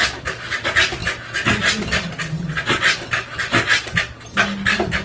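A corgi panting hard and quickly, about three to four breaths a second, with its mouth open and tongue out.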